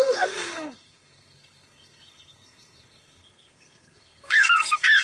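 A high, childlike voice trails off in the first second. After a pause of near silence, a baby giggles in two short bursts near the end.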